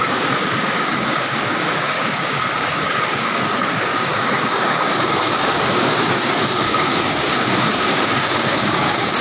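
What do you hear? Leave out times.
Waterfall and rocky cascade water rushing in a steady, continuous wash.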